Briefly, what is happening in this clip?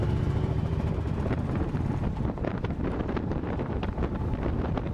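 Motorcycle engine running steadily at road speed, heard from the bike being ridden.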